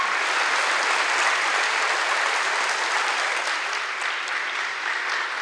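A large audience applauding steadily, easing off slightly near the end.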